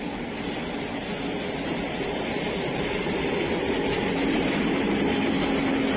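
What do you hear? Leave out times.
ChS7 electric locomotive hauling a passenger train away from a standstill, its running noise growing steadily louder as it nears and draws alongside.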